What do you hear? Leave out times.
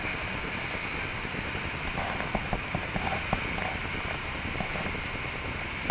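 Steady rushing noise on a moving action camera's microphone, with scattered light clicks and knocks.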